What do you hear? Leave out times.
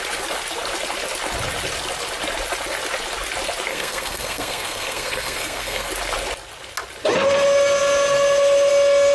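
Small DC electric motors of a toy borewell and submersible-pump rig running with a steady whine, in separate stretches.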